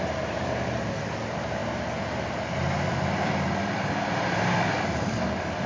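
Range Rover engine pulling under load while the 4x4 crawls up over rocks, its revs rising about halfway through and again near the end.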